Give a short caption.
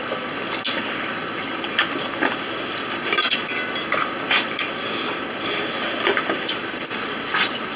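Metal fork tapping and scraping in a plastic takeout tray: scattered sharp clicks.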